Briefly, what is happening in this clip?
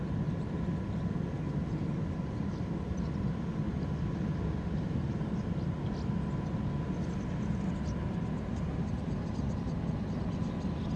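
Steady low rumble of a Great Lakes freighter's machinery as the ship passes close.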